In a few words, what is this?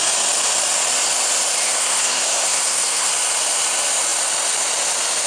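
circular saw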